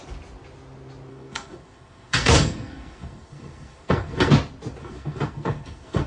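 Hard objects being handled and knocked: one sharp knock about two seconds in, then a quick cluster of knocks and several lighter clicks.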